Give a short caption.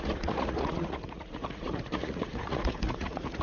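Mountain bike riding down a dirt downhill trail: tyres rolling over dirt and stones, with the bike rattling and clicking over bumps and wind on the microphone.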